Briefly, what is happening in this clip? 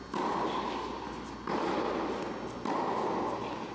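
Tennis ball being struck by racquets and bouncing on an indoor hard court in a steady groundstroke rally.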